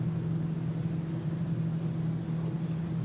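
A steady low hum in the room, with no speech over it.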